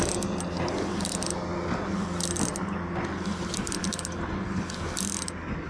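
Spinning reel being worked against a hooked small jewfish (mulloway): short bursts of ratcheting clicks from the reel come and go through the fight. Under them runs a steady low hum, most likely the boat's motor.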